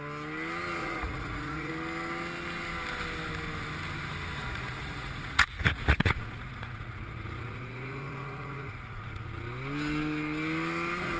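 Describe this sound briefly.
Snowmobile engine running under way, its pitch dipping and climbing again several times as the throttle is eased off and opened up, with wind rushing past.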